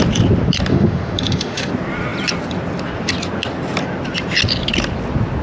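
A small metal fork scraping and clicking against an oyster shell as the oyster is prised loose, in short irregular clicks.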